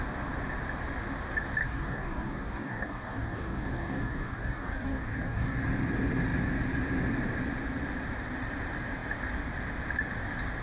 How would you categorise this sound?
Soundscapes > Nature